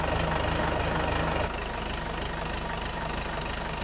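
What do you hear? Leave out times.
Loader engine running steadily under load as the bucket slowly lifts a small pickup truck by a chain.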